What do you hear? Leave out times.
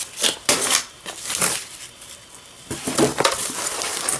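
Paper and small planner supplies rustling, crinkling and clicking as they are handled and packed into a nylon toiletry bag.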